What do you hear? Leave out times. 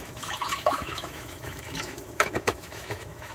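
Lemon caper sauce of chicken broth simmering in a cast iron skillet, with faint bubbling and scattered small pops.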